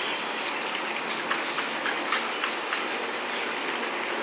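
Steady outdoor insect chorus, a dense high hiss, with a few short chirps scattered through the middle.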